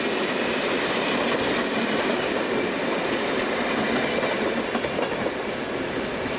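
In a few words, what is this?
train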